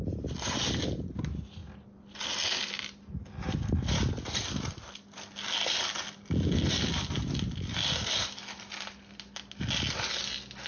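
Gloved hands stirring and sifting through a plastic parts bin heaped with small loose metal screws: a shuffling rattle of many screws clinking and sliding over one another, in repeated irregular bursts as the hands dig and pause.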